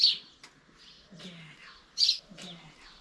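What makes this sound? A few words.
bird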